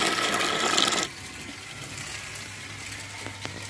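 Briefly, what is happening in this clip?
Small geared electric motor of a homemade toy tractor whirring and rattling steadily as the toy drives over gravel.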